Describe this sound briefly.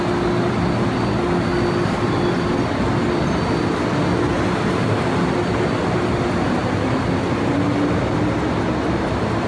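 MTR M-Train electric multiple unit standing at a metro platform with a steady hum from its equipment.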